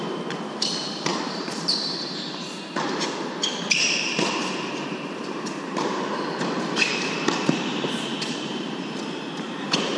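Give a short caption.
Tennis rally on an indoor hard court.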